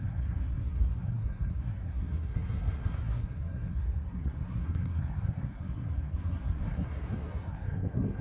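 Double-stack container freight cars rolling past with a steady heavy low rumble and a thin, steady high tone over it. About three-quarters of the way in, quick irregular clacks of wheels on the rails join the rumble.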